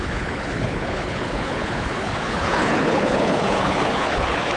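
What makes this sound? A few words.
traffic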